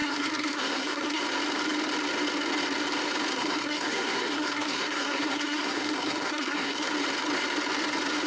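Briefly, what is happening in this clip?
Small motor of a vintage 1990 Barbie toy washing machine running steadily, turning the drum with the clothes in it: a constant mechanical hum with a strong low tone.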